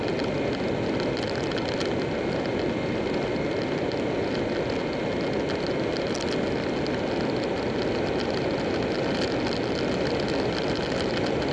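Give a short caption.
Buell 1125R motorcycle riding at a steady speed: its 1125 cc V-twin engine runs evenly under a constant rush of wind and road noise.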